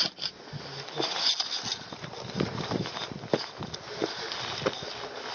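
Irregular scuffs, taps and scrapes of boots and hands on rock as a climber scrambles up a rocky ridge, close to the microphone.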